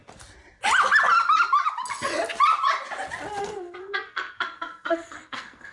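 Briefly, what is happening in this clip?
Girls laughing hard.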